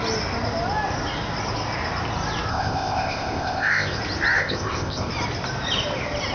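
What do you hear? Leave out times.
Crows cawing in the background, several times over in groups of two or three short calls, with faint small-bird chirps and a steady high thin whine under the garden ambience.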